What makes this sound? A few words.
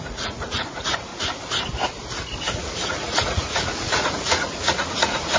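hide scraping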